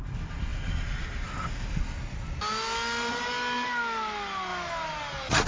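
Electric hand planer running on a board: its whine starts suddenly about two and a half seconds in, rises a little, then falls slowly for a couple of seconds. Near the end, a hand saw starts fast strokes through wood.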